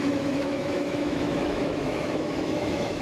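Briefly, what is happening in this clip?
JR East 189 series electric train pulling away and running past, its traction motors whining and rising steadily in pitch as it gathers speed, over the rumble of wheels on rail.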